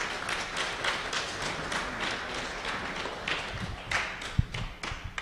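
Audience applauding: dense clapping that thins out to a few separate claps and dies away near the end.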